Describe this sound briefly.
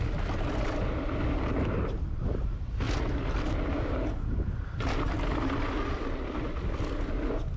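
Wind buffeting the camera microphone and an Evil Insurgent mountain bike's tyres rolling over a dirt trail on a fast downhill run.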